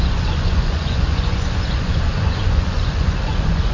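Outdoor street ambience: a steady low rumble with faint, short high chirps scattered through it.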